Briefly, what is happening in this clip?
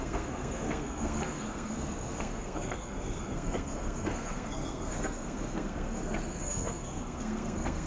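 Double-decker passenger coaches of a departing train rolling past at low speed, their wheels clicking irregularly over rail joints.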